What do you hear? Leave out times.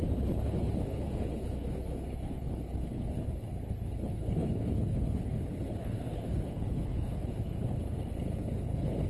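BMW R1200R boxer-twin motorcycle riding along a road, with heavy wind rumble on the microphone over the engine.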